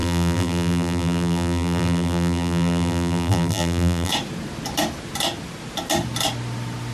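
Casablanca Delta II ceiling fan motor buzzing steadily on a solid-state speed control turned down with the pull chain on medium, a setting at which the control makes the fan buzz more. About three and a half seconds in, the fan's pull-chain switch clicks about six times over some three seconds, and the hum then carries on quieter.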